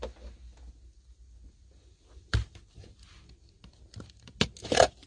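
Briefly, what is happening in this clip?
Food packaging handled on a table: rustling and crinkling, the foil lid of a cream cheese tub being peeled back, and a few sharp knocks of containers set down.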